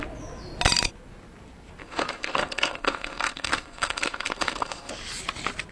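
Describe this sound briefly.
Clear plastic packaging crinkling and rustling as stationery is handled and unpacked, with scattered clicks and taps of pencils and a pencil case being picked up and set down.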